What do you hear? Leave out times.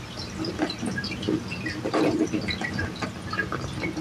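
Plastic ball rolling in the circular track of a Turbo Scratcher-style cat toy as a cat bats it.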